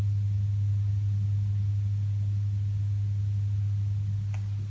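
A steady low hum on a single tone, easing off a little near the end.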